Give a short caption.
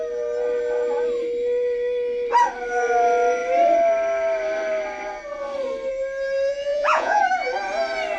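Dog howling in long, drawn-out notes.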